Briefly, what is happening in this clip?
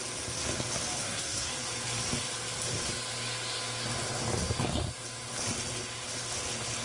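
Bissell Helix vacuum cleaner running steadily through its hose and crevice tool on carpet, its motor giving a constant hum.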